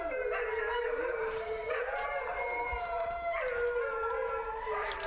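Dogs howling: long drawn-out howls that overlap one another and slide slowly down in pitch.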